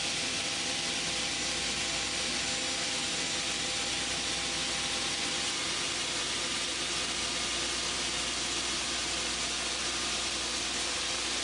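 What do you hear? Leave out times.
Aslan US1-420 17-inch aluminum upcut saw running: its blade spins with a steady whir and strong hiss as it rises from under the table toward a clamped aluminum extrusion.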